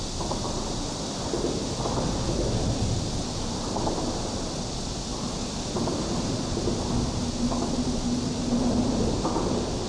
Ln., Sec., Minquan Rd., Zhongli Dist. - Under the highway
Under the highway, traffic sound, Cicada cry
Zoom H6 XY